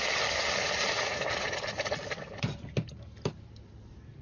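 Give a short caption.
Belt grinder running with a small cast brass block pressed against the belt: a loud, steady grinding hiss over a machine hum.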